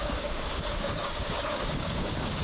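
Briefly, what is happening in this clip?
Cross-country skis sliding along a groomed snow track, a steady hiss with faint irregular ticks.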